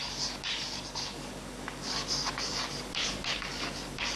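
White chalk scratching on a chalkboard as a word is written out, in short strokes broken by a few sharp ticks where the chalk strikes the board.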